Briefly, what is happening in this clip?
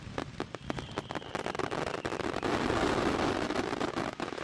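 Grand-finale fireworks barrage: many shells bursting in quick succession amid dense crackling.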